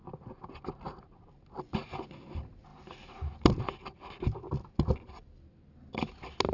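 Handling noise of a camera being moved and set down on a wooden floor: irregular scrapes, rustles and knocks, with a quick run of clicks and knocks near the end. No saw motor is running.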